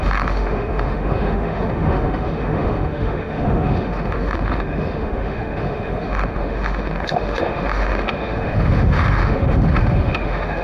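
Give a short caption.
Wind on a handlebar-mounted camera's microphone and tyre noise from a bicycle rolling on asphalt.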